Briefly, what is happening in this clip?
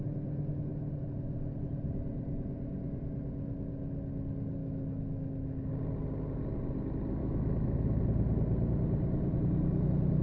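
Setra S 315 NF city bus with a manual gearbox under way: the engine pulls under load.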